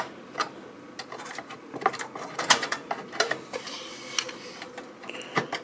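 Irregular light clicks and taps of a Zotac graphics card being pushed back into its slot against a desktop's steel case, as the card snaps into place.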